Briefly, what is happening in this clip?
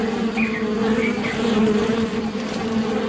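Bees buzzing around the flowers of a sausage tree: a steady drone.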